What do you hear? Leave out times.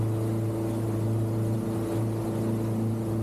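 Outboard motor of a fast passenger boat running at speed, a steady engine drone over rushing water and wake noise.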